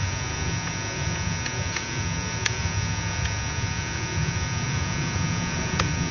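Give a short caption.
Radio-controlled model excavator's electric motors whirring steadily as it works its boom and bucket in the soil, with a few scattered ticks.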